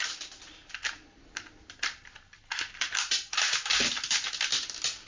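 Spring-loaded plastic toy Glock 21 being fired: its slide snaps back and throws out plastic cartridges, making a string of light plastic clicks and clatters, a few early on and a quicker run of them in the second half.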